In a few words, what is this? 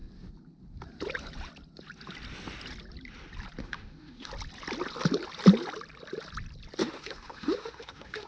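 fish splashing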